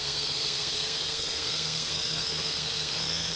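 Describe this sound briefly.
Small radio-controlled drone's electric motors and propellers whining loudly as heard from its own onboard camera, the pitch rising and falling in step with the throttle as it flies.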